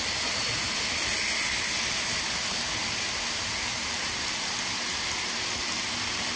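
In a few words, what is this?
model train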